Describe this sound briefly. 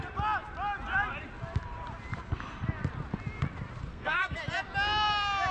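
Footballers shouting across an outdoor pitch.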